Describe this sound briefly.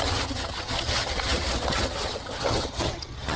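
Thin clear plastic bag crinkling and rustling in irregular bursts as a small child rummages through the things inside it.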